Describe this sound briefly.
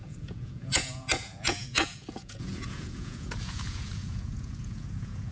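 Hand tools striking timber: sharp chopping and hammer blows on wood, some single and some in quick runs of several strikes, over a low steady rumble.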